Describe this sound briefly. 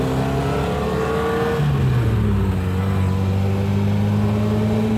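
1969 Triumph Spitfire's four-cylinder engine, heard from inside the cabin.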